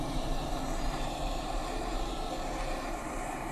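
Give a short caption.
Acetylene torch flame running with a steady rushing hiss as it heats pewter in a ceramic crucible.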